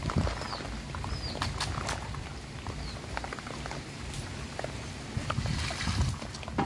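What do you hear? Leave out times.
Freshly caught small fish wriggling and slapping on a wet plastic tarp, making scattered wet patters and clicks.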